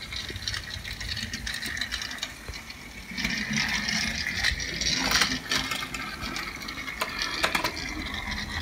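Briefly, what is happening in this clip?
Motorized Thomas TrackMaster toy engine running along plastic track, its small electric motor whirring and its wheels rattling, with a few sharp clicks.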